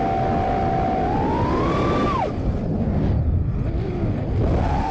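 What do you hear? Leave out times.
Armattan Rooster FPV quadcopter's T-motor F40 II 2400 kv brushless motors with DAL 5060 props, heard from the onboard camera, whining steadily.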